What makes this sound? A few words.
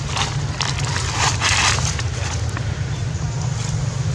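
leaves crunching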